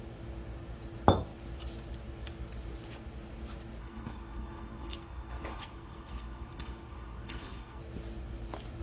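Metal tools and parts being handled, clinking, with one sharp loud clank about a second in and a smaller one near the end, over a steady low hum.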